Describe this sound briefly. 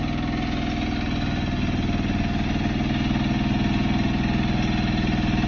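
Yanmar C10R tracked mini dumper's engine running steadily as the machine drives along, growing louder as it comes closer.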